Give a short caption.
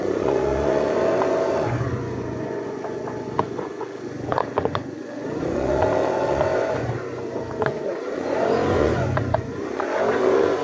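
Scooter engine being ridden, its pitch rising and falling several times as the throttle is opened and eased off. A few sharp knocks come through along the way.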